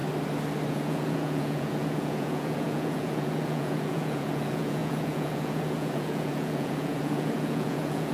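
Steady low mechanical hum, unchanging, with a constant low drone under a haze of noise.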